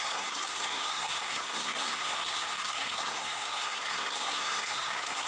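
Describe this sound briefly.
Wood lathe running with a chisel cutting into a spinning wooden spindle: a steady, dense, fast rattling scrape that carries on without a break.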